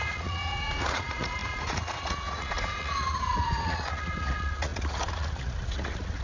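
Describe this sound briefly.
Emergency-vehicle sirens.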